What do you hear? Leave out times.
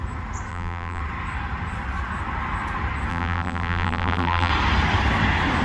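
A passing road vehicle approaching.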